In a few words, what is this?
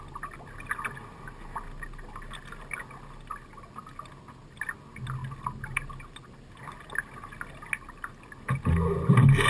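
boat hull water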